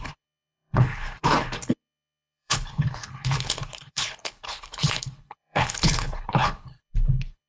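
Trading-card pack and cards handled with gloved hands: short bursts of crackling, rustling and light knocks, in irregular bunches with gaps between, as the pack is opened and the cards are set down on the table.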